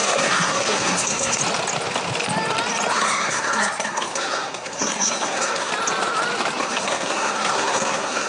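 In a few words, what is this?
child voice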